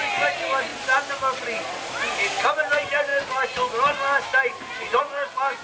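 Fast, excited speech from a race commentator, over a steady hiss from sheep-shearing handpieces running.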